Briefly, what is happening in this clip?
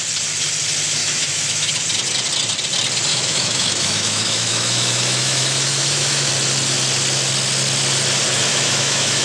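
An engine droning steadily under a broad hiss.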